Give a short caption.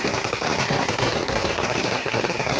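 Fireworks display: a dense, unbroken barrage of crackling bangs and pops.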